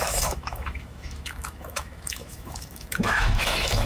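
Pork trotter being pulled apart by hand, then bitten into and chewed, with the loudest biting and chewing in the last second or so.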